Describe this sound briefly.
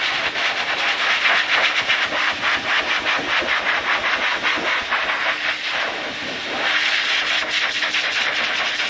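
Pet blaster (high-velocity dog dryer) running steadily, its air jet blowing into a large dog's thick coat: a loud rush of air over a steady motor hum.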